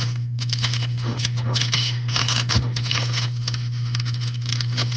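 A small stack of paper sheets, among them crinkly parchment paper, rustling and softly tapping as it is handled and shifted to stagger the pages. The rustles come irregularly and are busiest in the middle.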